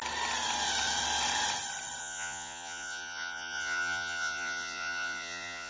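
Small yellow plastic DC gear motors of a wheeled robot running, a steady whirring whine whose pitch wavers slightly.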